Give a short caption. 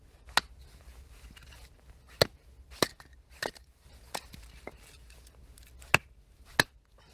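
Firewood being split into kindling with a knife and a wooden baton: sharp wooden knocks and cracks at irregular intervals, with split sticks knocking together.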